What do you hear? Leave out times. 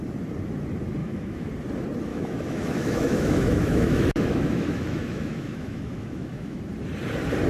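Ocean surf.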